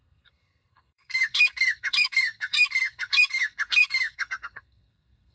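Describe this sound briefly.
Grey francolin (teetar) calling.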